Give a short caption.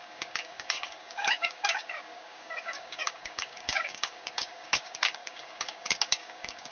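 Glass jars and a metal spoon knocking and clinking in frequent small taps as chopped vegetable salad is packed into the jars by hand.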